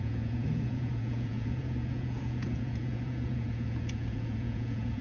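Car on the move, a steady low engine and road drone, with a few faint clicks around the middle.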